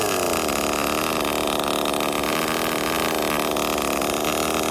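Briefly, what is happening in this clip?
Miniature single-cylinder model engine running steadily.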